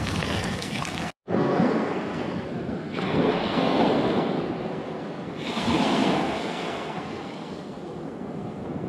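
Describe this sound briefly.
Small ocean waves breaking and washing up a sandy beach in repeated swells, with wind on the microphone.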